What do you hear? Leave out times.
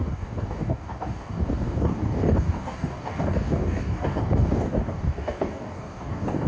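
Narrow-gauge railway carriage on the move, heard from an open-sided carriage: a steady rumble of wheels on the track, with irregular knocks and clatter as the coaches ride over the rails.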